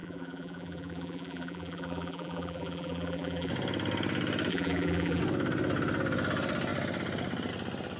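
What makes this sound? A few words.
engine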